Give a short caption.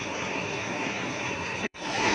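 Rushing water of a small mountain stream cascading over rocks, a steady, even noise.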